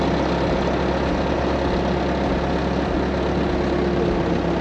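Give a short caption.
Skid-steer loader's engine running steadily at a constant speed.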